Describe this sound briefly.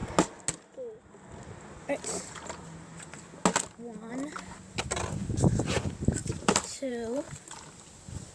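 Plastic water bottle being flipped and landing with several sharp knocks on a wooden porch step, among children's brief, unclear voices.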